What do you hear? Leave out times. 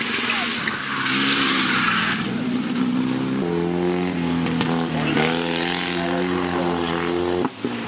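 Rally sprint cars driven hard one after another through a tight turn: engines revving up and down through the gears.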